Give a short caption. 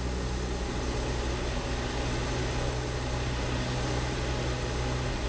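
Cessna 172's piston engine and propeller heard from inside the cabin during final approach and landing.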